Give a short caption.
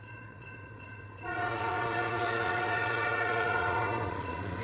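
A railroad crossing bell dings in an even, rapid rhythm while an approaching Canadian Pacific freight train blows its horn.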